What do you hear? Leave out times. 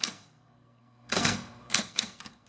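Smith Corona Coronet Super 12 electric typewriter being typed on: rapid runs of keystrikes in bursts with short pauses between, over the steady hum of its running motor.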